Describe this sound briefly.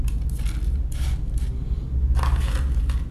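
A plastic spoon scooping dry, granular bird feed out of one plastic tub into another: repeated short scrapes and taps of spoon against plastic as the grains are poured in.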